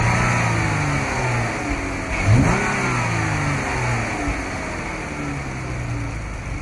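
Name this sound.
car engine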